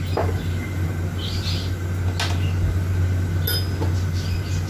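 A metal spoon clicking against the steel pan three times, single sharp clicks, over a steady low hum, with faint chirping in the background.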